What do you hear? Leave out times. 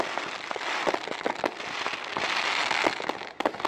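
Fireworks and firecrackers going off on all sides: a dense, unbroken stream of bangs, pops and crackles.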